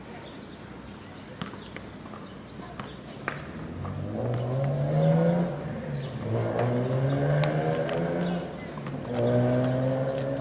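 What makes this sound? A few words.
engine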